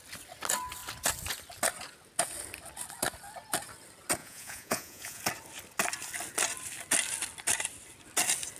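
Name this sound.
hoe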